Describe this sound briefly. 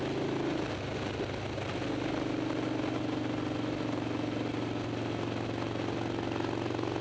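Harley-Davidson Dyna's V-twin engine running steadily at freeway speed, heard through the bike's frame mount with road and wind noise.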